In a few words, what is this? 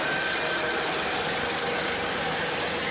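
locomotive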